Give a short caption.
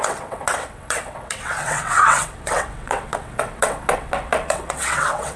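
Steel spatula scraping and knocking against a steel kadhai while thick puran of cooked chana dal and jaggery is stirred.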